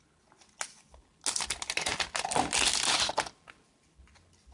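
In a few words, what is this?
plastic bag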